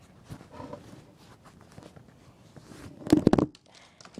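Handling noise from a spring-powered airsoft rifle: a few faint ticks, then a loud burst of rattling clatter about three and a half seconds in, and a single sharp click just before the end.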